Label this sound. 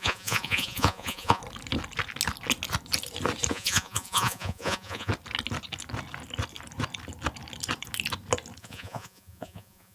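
chewing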